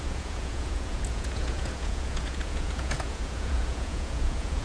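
Computer keyboard keys clicking as a password is typed: a handful of separate keystrokes, mostly in the middle, over a steady low hum and hiss.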